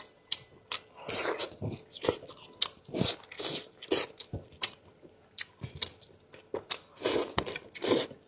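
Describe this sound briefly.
Close-up eating sounds.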